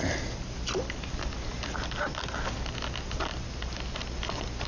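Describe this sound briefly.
Scattered light clicks and small metallic rattles from a Marine Sports Zeta 110 fish lip grip being handled while it holds a peacock bass to weigh it.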